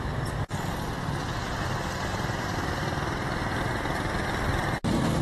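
Street traffic noise: motor vehicles and motorbikes running. The sound drops out for an instant about half a second in and again near the end.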